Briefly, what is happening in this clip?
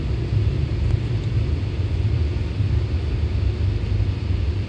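Cabin noise inside an Airbus A320 taxiing: a steady engine hum and drone.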